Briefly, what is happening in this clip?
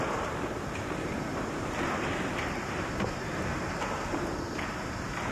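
Steady hiss and low rumble of a church during a pause, with faint rustling and a few soft knocks, typical of a congregation sitting down in the pews after the Gospel.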